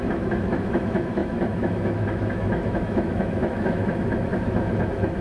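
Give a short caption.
Tatra T6A5 tram running along its track, heard from on board: a steady rumble of wheels on rails and running gear.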